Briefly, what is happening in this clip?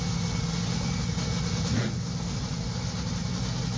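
Top Fuel dragster's supercharged nitromethane Hemi V8 running in a pit warm-up.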